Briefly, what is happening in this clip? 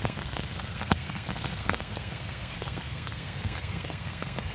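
Heavy rain falling steadily, with many sharp drop impacts spattering on nearby surfaces.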